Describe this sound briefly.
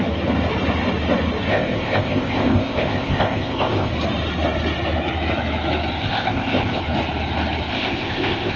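New Holland combine harvester running under load as its header takes in heaped dry sunflower heads: a steady, dense mechanical noise over a low engine hum.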